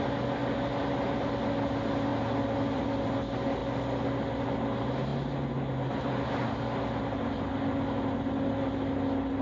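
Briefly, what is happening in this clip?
Car engine running under way, its pitch rising and falling several times with the throttle, over steady road and wind noise, heard from inside the cabin.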